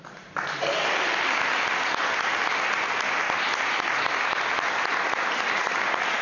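Congregation applauding, starting suddenly just under half a second in and keeping up steadily.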